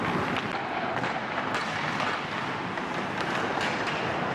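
Ice hockey skates scraping and gliding on the rink ice, a steady hiss, broken by several sharp clicks of sticks and puck.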